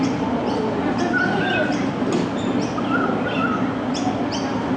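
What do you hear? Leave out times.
Small birds chirping.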